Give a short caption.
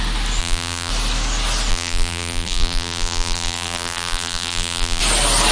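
Electric 1/10-scale radio-controlled racing cars speeding past on an asphalt track, their motors giving a high whine that sweeps up and down in pitch as each car passes, again and again. A few sharp clicks are heard.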